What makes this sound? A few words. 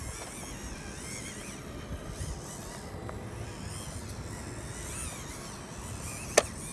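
RC car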